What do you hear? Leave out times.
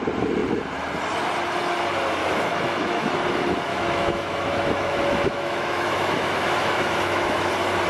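Cummins six-cylinder turbo diesel engine of a self-propelled crop sprayer running.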